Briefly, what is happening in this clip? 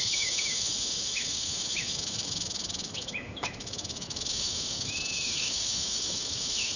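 Western diamondback rattlesnake rattling its tail, a steady high buzz: the snake's warning rattle.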